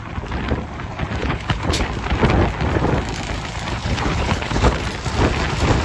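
Wind rushing past an open car window and tyre and road noise at highway speed, alongside a double-trailer livestock truck. A dense hiss full of small crackles with a low rumble underneath.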